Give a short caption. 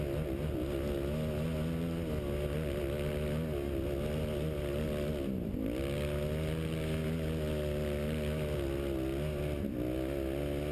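Honda TRX450R sport quad's single-cylinder four-stroke engine running under throttle, its pitch rising and falling as the rider speeds up and eases off.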